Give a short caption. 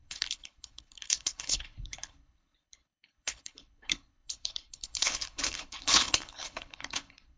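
Hockey card packs and boxes being opened by hand: crinkling and tearing of pack wrappers in a few longer stretches, among many quick clicks and taps of cards and cardboard.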